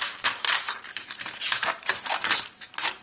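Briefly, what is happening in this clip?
Scissors cutting photo paper: long runs of dense, crisp snipping, broken by a few short pauses.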